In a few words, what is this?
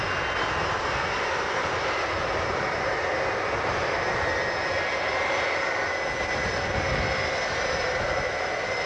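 jet engine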